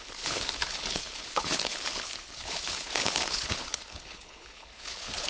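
Footsteps and rustling through dry twigs and forest-floor debris: an irregular crackle of snaps and clicks close to the microphone.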